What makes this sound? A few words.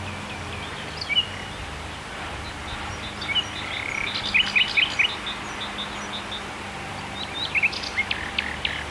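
birds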